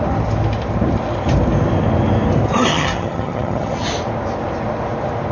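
MAN shuttle bus running on the road, heard from inside the passenger cabin as a steady engine and tyre rumble. There is a short, sharp burst of noise about two and a half seconds in and a fainter one a second later.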